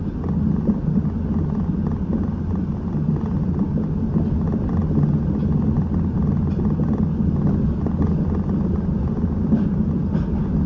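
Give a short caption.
Seibu 8500 series rubber-tyred guideway train heard from inside the cab while running: a steady low rumble of tyres on the concrete track and traction motors.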